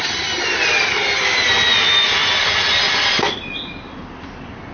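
Bosch Go Gen 3 3.6-volt cordless screwdriver on torque setting 8, running as it drives a screw into camphor wood without a pilot hole. Its whine falls slowly in pitch as the motor slows under load. It stops after about three and a half seconds with one sharp click.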